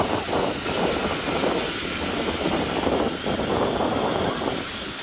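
Steam tank engine dressed as Thomas, a steady rumble with a hiss of steam, wind buffeting the microphone.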